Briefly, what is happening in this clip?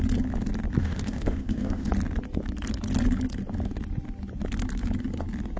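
Soft ASMR tool, a fluffy brush or puff, brushed and rubbed against the microphone close up. It makes a dense, irregular scratchy crackling over a steady low rumble.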